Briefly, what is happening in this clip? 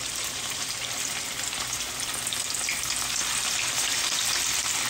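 Beef kebab patties shallow-frying in hot oil in a pan: a steady sizzle with scattered pops and crackles.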